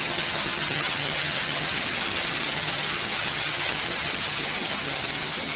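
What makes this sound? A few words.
waterfall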